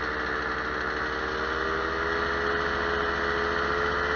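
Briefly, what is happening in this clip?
Powered paraglider's engine and propeller running continuously in flight.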